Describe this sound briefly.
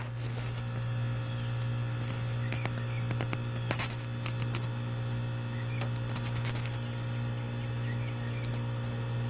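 American Standard heat pump's compressor running with a steady low hum during a defrost cycle, with a broad rushing noise and occasional faint ticks over it.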